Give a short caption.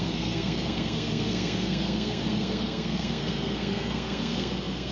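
Front-wheel-drive dirt-track race cars' engines running at speed around the oval, a continuous mixed drone whose pitch rises and falls as the cars pass.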